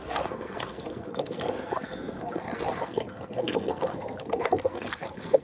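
Water sounds of a cedar-canvas canoe being paddled: irregular splashing and trickling from the paddle and the water along the hull, with one sharper, louder sound near the end.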